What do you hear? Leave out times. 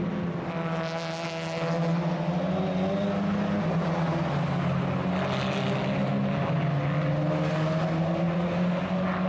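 Lynk & Co 03 TCR touring cars' turbocharged four-cylinder engines racing past, the pitch climbing and dropping again and again as they shift up and down through the gears.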